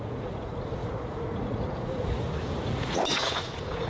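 A golf driver swung through with a short whoosh, then a single sharp crack as the clubhead strikes the ball off the tee, about three seconds in. The drive is struck slightly off the toe.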